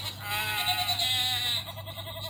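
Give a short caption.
Recorded sheep bleating from a children's sound board book's small speaker, set off by pressing its sheep button: a long wavering bleat.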